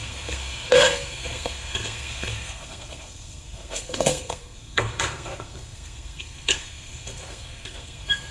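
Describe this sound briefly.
Metal spatula knocking and scraping against a nonstick frying pan while fried tuna pieces are turned in a fish-sauce glaze that sizzles lightly.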